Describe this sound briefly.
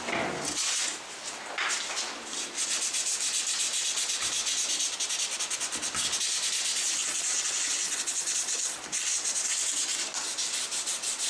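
Scratchy rubbing and scrubbing strokes on small die-cast model car parts as they are cleaned of rust and paint.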